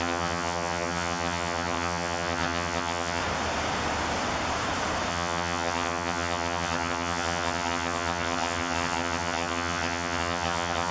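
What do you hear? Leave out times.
Steady rushing of a river and its waterfalls, an even wash of water noise with no breaks.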